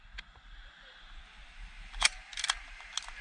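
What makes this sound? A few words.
shotgun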